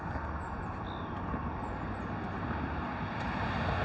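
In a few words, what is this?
road traffic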